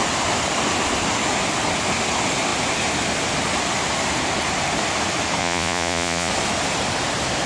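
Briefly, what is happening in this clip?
Stream water flowing steadily, a constant rushing.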